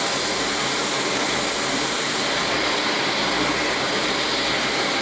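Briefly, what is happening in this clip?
Boeing 777's two turbofan engines at takeoff power as the jet rolls and climbs away: a steady, loud jet engine noise with no breaks.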